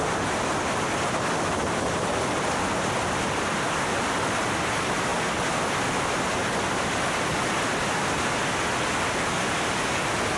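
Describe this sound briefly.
Steady rush of wind and road noise buffeting the microphone of a car driven at speed on track, with the engine faint underneath.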